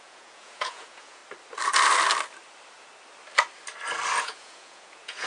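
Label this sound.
drum carder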